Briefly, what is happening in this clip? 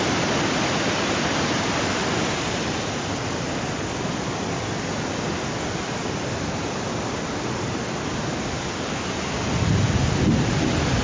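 Steady rush of a waterfall and cascading river water.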